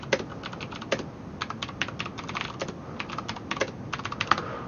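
Typing on a computer keyboard: faint, quick runs of keystrokes broken by short pauses.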